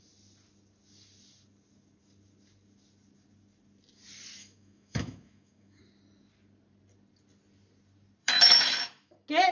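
Kitchen handling while salt is spooned into a plastic basin of water: a soft hiss about four seconds in, a sharp knock just after, and a brief metallic clatter of the spoon near the end, the loudest sound.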